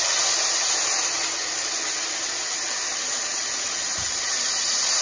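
Grade 3 AFM crushed-glass filter media pouring steadily from a bag into a pool filter tank, a continuous hiss of grains running over one another, with a brief low bump about four seconds in.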